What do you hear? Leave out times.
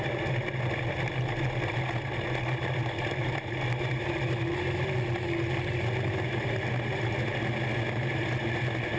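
Race car engine heard from inside the cockpit at racing speed: a loud, continuous drone whose pitch rises and falls slightly as the throttle changes.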